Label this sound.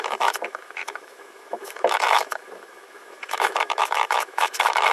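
scraping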